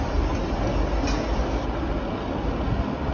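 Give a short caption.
Steady low background rumble.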